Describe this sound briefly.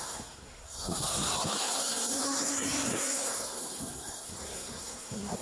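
Quadcopter drone's propellers buzzing as it flies up and away.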